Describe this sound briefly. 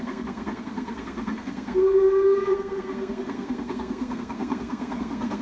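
Steam locomotive 99 7247-2, a 1956 LKM-built metre-gauge 2-10-2T tank engine of the Harz narrow-gauge railway, working hard up the Brocken grade.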